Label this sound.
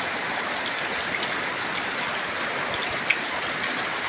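rain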